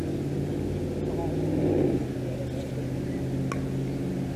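A steady low motor hum, swelling briefly near the middle, with a single sharp pickleball tap late on.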